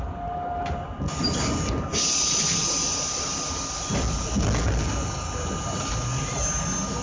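R32 subway train running through a tunnel as it pulls out of a station, heard from inside the car: a steady low rumble of wheels on rail with a constant thin hum. A hiss comes in about two seconds in.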